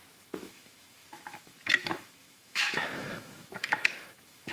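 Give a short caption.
Dumbbell knocking and clinking as it is set down on and lifted from a rubber gym floor, mixed with hands, feet and clothing scuffing on the mat. The knocks come irregularly.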